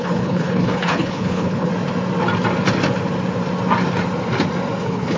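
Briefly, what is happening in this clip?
Hyundai 220-class crawler excavator's diesel engine running steadily under load while its bucket scrapes and knocks against rock and earth on a cut face.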